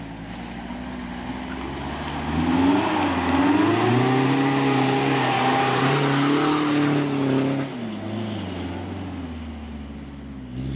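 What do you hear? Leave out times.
Off-road 4x4 engines revving under load as the vehicles climb a muddy forest track one after another. The pitch rises and falls with the throttle.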